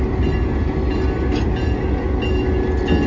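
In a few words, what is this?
diesel locomotive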